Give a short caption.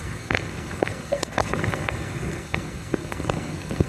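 Steady rain falling on flooded pavement and standing water, with irregular sharp taps of individual drops scattered through it.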